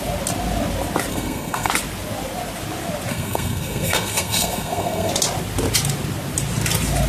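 Sheet of paper being folded and creased by hand: quiet rustling with a few short, sharp crackles, the loudest about three and a half seconds in.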